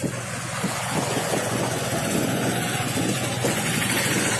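Suzuki GS150R motorcycle riding at speed, its single-cylinder engine running under a steady rush of wind and road noise, with many small jolts from the rough surface.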